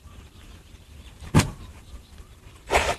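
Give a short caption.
A few short knocks and scrapes of gear being handled against a motorcycle's chrome rack.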